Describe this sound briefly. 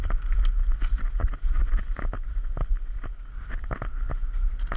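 Skis sliding and clattering on snow during a downhill run, with many short knocks and a steady rush of wind buffeting the microphone.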